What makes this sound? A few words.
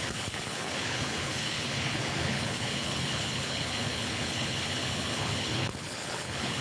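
metalworking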